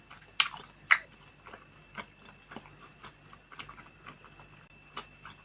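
A person chewing a mouthful of pelmeni (meat dumplings) in sour cream close to the microphone: irregular small mouth clicks and smacks, with two sharper clicks about half a second in.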